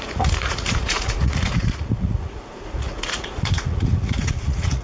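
Crinkly plastic snack packets being handled and torn open by hand, with irregular crackles and rustling.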